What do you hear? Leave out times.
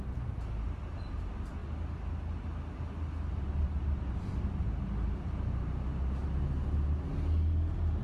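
Isuzu Erga city bus's diesel engine running under way, heard from inside the cabin.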